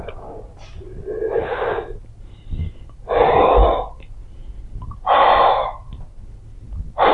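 Close-miked breathy puffs and gasps of a woman blowing bubbles with Big League Chew bubble gum, four loud breaths about two seconds apart, with softer chewing and mouth noises between them.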